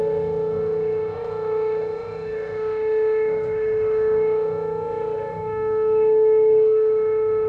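Outdoor tornado warning siren wailing on one steady pitch, its loudness swelling and fading slowly.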